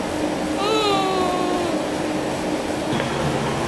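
A small pet's single drawn-out cry, about a second long and falling slightly in pitch, over a steady low hum, with a short click near the end.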